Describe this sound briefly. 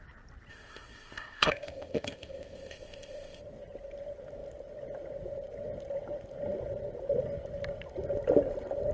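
Muffled underwater sound heard through a camera held below the surface: water sloshing and gurgling, a steady hum and scattered knocks.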